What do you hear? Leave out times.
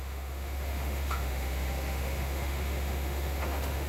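Heavy diesel earthmoving-equipment engine working hard during a stuck haul truck's tow-out.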